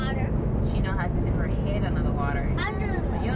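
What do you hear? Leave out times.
Low rumble of a car's engine and road noise heard inside the cabin under a woman's voice.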